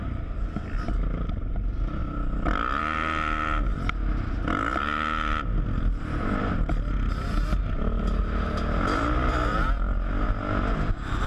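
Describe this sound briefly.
Sport ATV engine running under throttle while riding, its pitch rising and falling as the rider works the throttle, with wind rumbling on the microphone.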